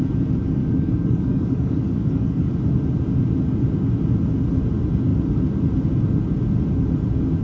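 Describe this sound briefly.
Steady low rumble of jet engines and airflow inside an airliner cabin.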